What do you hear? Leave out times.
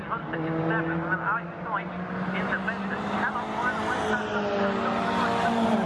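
Engines of a pack of racing hatchbacks, Peugeot 206 GTis among them, driving through a corner: several engines overlap, their pitch dropping and rising again and again as the cars pass one after another.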